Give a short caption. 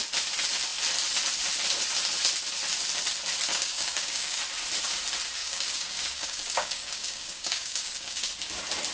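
A frying pan is knocked down onto a burner grate, with a few clatters.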